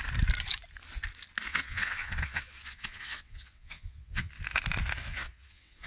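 A shovel digging into forest soil, in about four irregular bouts of the blade scraping and crunching through dirt, roots and dry leaves, with dull thumps as it strikes and soil is thrown aside.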